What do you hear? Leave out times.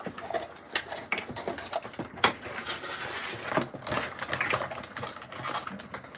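Irregular clicks, taps and rustles of a plastic action figure and its cardboard display box being handled with gloved hands while twist-ties are threaded through the box.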